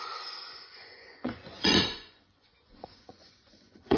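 Water poured from a small glass jar splashing onto a ceramic plate for about a second, then sharp clinks and knocks of glass and dishware, the loudest about two seconds in and another near the end.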